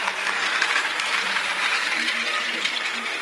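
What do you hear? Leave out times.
Motorized toy trains, a Thomas engine hauling a D51 model locomotive, running on plastic track: a steady gearbox whir with rapid fine clicking and rattling.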